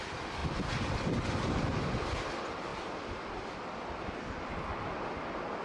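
Strong wind buffeting the microphone over the steady roar of a jet airliner's engines on final approach, with a heavier gust from about half a second to two seconds in.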